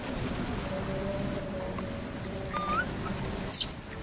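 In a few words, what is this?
monkey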